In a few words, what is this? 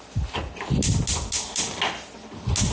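stove igniter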